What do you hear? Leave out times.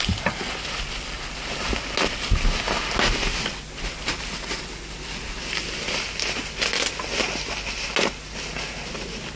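Bubble-wrap packaging being pulled off and handled: crinkling and rustling with scattered sharp crackles.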